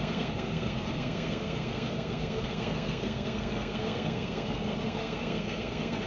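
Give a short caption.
Vertical wood powder mill running steadily: a loud, constant hum with a strong hiss that never changes in level.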